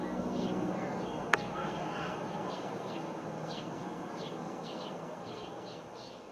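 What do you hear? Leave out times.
Single-engine propeller aircraft flying past overhead.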